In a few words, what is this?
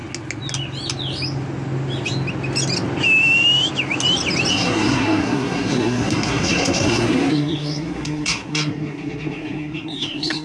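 white-rumped shama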